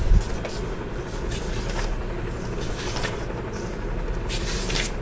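Pages of a thick paperback textbook being turned by hand: paper rustling and sliding in several short, irregular swishes, with a couple of soft low thumps near the start.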